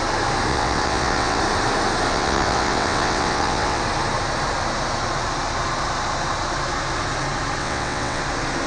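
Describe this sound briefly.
Steady vehicle-like rumble and hiss.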